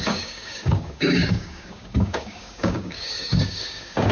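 Footsteps climbing a staircase at a steady pace, about one step every two-thirds of a second.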